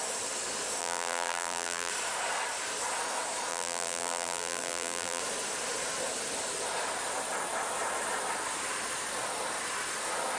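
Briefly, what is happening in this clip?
Dry ice blasting gun firing compressed air and dry ice pellets at a car's rear suspension and underbody: a steady, loud hiss with no break.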